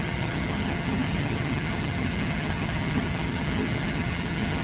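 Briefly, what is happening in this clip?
Steady rumble of a GO Transit commuter train rolling slowly into a station, heard from inside the passenger coach.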